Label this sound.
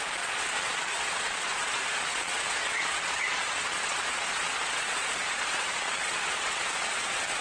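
rain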